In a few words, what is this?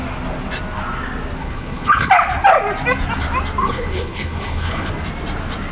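dog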